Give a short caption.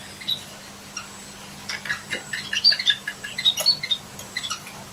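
Small munias (emprit) giving short, high, thin chirps, scattered singly and in quick little runs throughout.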